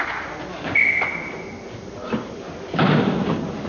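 Volleyball being struck during a rally in a gym hall: a few sharp thuds that echo off the walls, the loudest about three seconds in. About a second in, a steady high tone sounds for just under a second.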